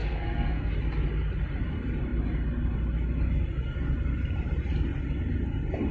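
Steady low rumble of a large container ship's engine and propeller as it passes slowly close by.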